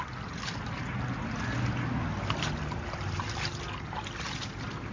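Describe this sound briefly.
Leafy greens being washed by hand in a stainless steel bowl of water: water sloshing and splashing, with a steady run of small splashes and drips as the leaves are pressed and swirled. A faint low hum sits underneath.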